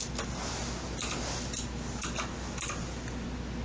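Computer keyboard being typed on slowly: about ten separate keystrokes, irregularly spaced, over a faint steady low hum.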